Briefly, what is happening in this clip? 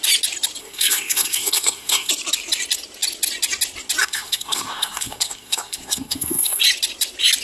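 Cormorant nesting colony.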